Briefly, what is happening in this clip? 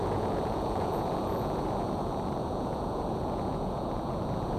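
Steady, loud rumble of a motor scooter riding in traffic, picked up by a camera mounted on the bike: wind and engine noise blended into a low roar with no clear engine pitch.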